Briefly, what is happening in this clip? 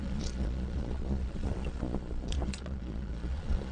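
Wind buffeting a bike-mounted action camera's microphone while cycling on a paved trail: a loud, steady low rumble.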